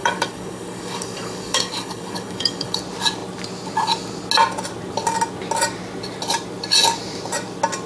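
Metal spoon scraping and knocking against a cast-iron skillet as scrambled eggs are scraped out onto a plate: a string of irregular short clinks and scrapes.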